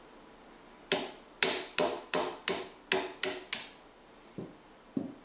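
Claw hammer tapping a small brass punch to drive the handle peg out of a katana's grip: eight sharp metallic taps at about three a second, then two softer knocks near the end.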